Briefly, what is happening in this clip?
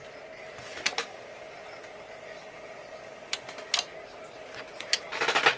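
Sony CDP-M19 CD player running with its cover off and a disc in the transport, a faint steady whine under light hiss.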